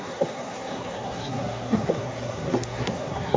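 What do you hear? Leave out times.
Small-boat sounds on still water.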